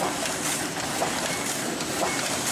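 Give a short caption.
HTH-120G automatic horizontal cartoning machine running, with a steady clatter of many sharp mechanical clacks over a constant high-pitched whine.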